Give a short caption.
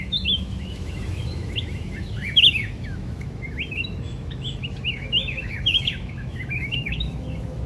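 Red-whiskered bulbuls giving short, sharp chirping calls in quick clusters all through, the aggressive calling of a free bird fighting a caged one. A steady low hum of background noise lies underneath.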